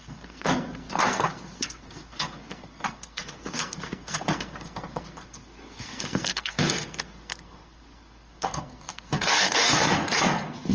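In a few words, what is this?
drill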